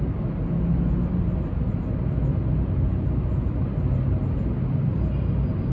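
Marker writing small zeros on a whiteboard, a string of faint short strokes over a steady low rumble.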